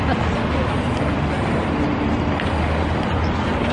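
Steady outdoor traffic noise, a low rumble with a wash of noise above it, with faint voices in the background and a single short click about two and a half seconds in.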